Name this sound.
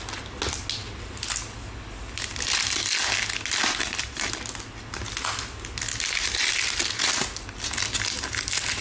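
foil wrapper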